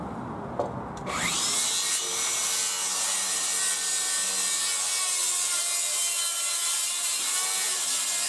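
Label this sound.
circular saw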